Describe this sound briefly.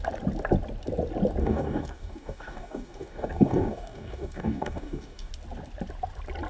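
Muffled water noise heard through an underwater camera housing: sloshing and gurgling, with irregular bubbly bursts and knocks.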